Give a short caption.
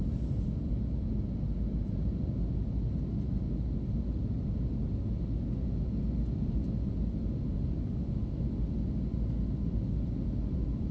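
Steady, deep cabin rumble of an Airbus A321neo in its climb after takeoff, engine and airflow noise heard from inside the passenger cabin.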